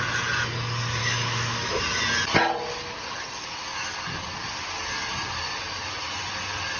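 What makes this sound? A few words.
hand tool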